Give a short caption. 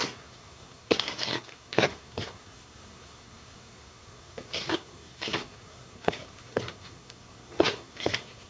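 Footsteps crunching and scuffing on gravel and rock.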